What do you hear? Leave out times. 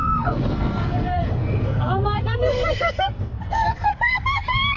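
Riders yelling and cheering on the Slinky Dog Dash roller coaster as it launches and runs, over the steady rumble of the coaster train and wind on the microphone.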